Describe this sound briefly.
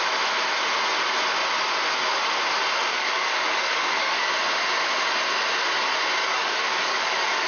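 Hand-held hair dryer running steadily.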